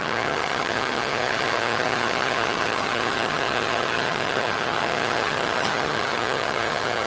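Tschudin HTG 310 cylindrical grinder running unloaded: a steady low hum under an even hiss, with a couple of faint clicks in the second half.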